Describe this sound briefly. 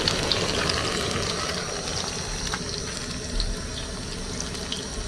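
Plantain puff puff dough balls deep-frying in hot oil in an aluminium pan: a steady sizzle with fine crackling.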